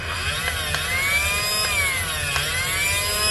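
Casdon toy Dyson cordless stick vacuum running, starting with a click just after the start. Its small motor whines with a pitch that rises and falls in slow swells, roughly once a second or so, as the nozzle is worked into a fabric dog bed.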